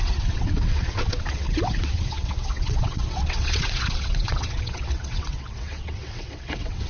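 Water trickling and dribbling, with small scattered splashes and clicks over a steady low rumble.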